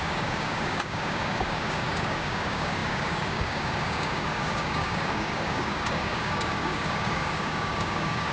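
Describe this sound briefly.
Steady cabin noise of a Boeing 787-8 airliner parked at the gate: an even rush of ventilation air over a low hum.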